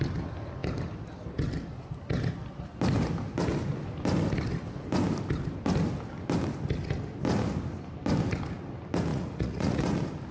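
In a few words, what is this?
fireworks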